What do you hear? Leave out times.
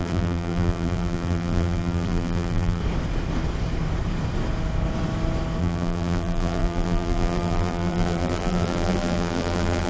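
BMW S1000RR's inline-four engine running at highway speed under heavy wind rush.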